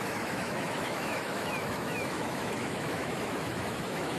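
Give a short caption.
Loud, steady rush of a rain-swollen, muddy river running fast over rocks and boulders in rapids.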